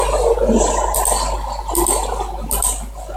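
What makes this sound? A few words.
computer clicking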